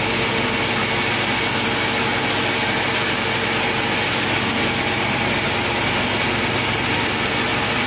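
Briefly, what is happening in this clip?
Large log band sawmill running steadily, a continuous machine drone with the band saw cutting through timber.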